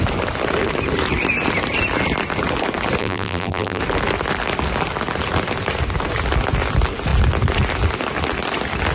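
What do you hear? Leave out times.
Heavy, steady rain falling on wet asphalt, a dense hiss full of many sharp close drop hits.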